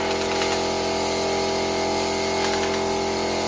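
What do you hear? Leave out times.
Workshop air compressor running steadily, an even machine hum made of several fixed tones, with a couple of faint tool clicks.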